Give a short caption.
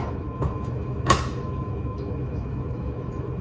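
Metal bench scraper pressed down through scone dough and knocking against the countertop.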